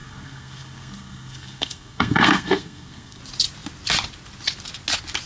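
Crisp rustling and crinkling handling noise: a loud rustling burst a little over two seconds in, followed by several short crisp rustles and clicks.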